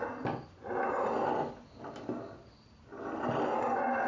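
Homemade manual pipe bender being worked by hand: its steel lever swings around the pivot and the nylon roll drags against the steel, giving a rough creaking rub. The rub comes in two long passes, one about half a second in and a longer one from the middle on, with a few metal clicks between.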